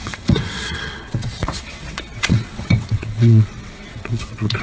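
Handling noise of two Bosch common-rail diesel injectors being picked up and turned over in the hands: scattered light clicks and knocks of the metal bodies and plastic connectors against each other and the table.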